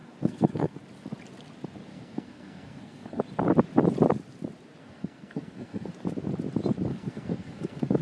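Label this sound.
water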